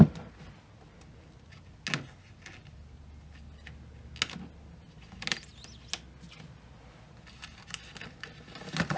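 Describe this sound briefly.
Plastic shrink-wrap on a pack of stretched canvases crinkling and rustling as it is peeled off, with scattered knocks and taps as the wooden-framed canvases are handled.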